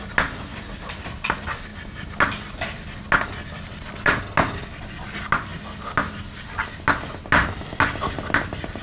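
Chalk writing on a blackboard: irregular sharp taps and short scratchy strokes, one or two a second, as words are chalked out.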